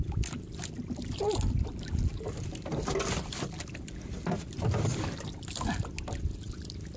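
Water sloshing against the hull of a small outrigger boat, with scattered sharp clicks and rattles as a fishing line and jig are handled and a freshly caught ruby snapper is unhooked.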